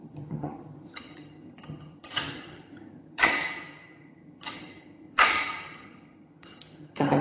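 The slide of an Umarex Glock 17 CO2 gas-blowback airsoft pistol being worked by hand. It gives a series of sharp clacks a second or so apart, each with a short ring, two of them louder than the rest.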